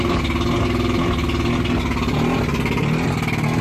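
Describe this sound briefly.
1989 Mercury 100 two-stroke outboard motor, cowling off, running steadily at a fast idle of roughly 1200 to 1400 rpm.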